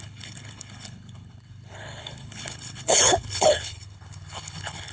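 A person coughs twice, about half a second apart, a little under three seconds in.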